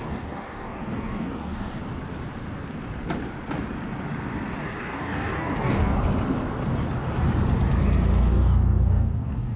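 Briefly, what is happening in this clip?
Street traffic heard with wind buffeting the microphone.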